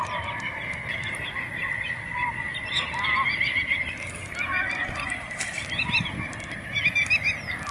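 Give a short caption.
A flock of geese honking, many calls overlapping throughout.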